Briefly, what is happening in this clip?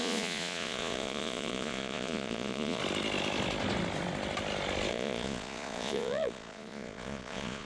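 Dry palm fronds being cut high in a palm tree, first a steady rasping cutting noise.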